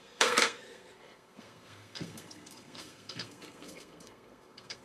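Workshop handling noises at a lathe: a sharp clatter about half a second in, then several lighter knocks and clicks as hand tools and the dial indicator are handled around the collet chuck.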